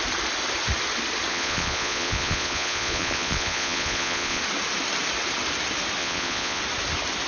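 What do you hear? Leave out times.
Creek water rushing steadily over rocks and small falls.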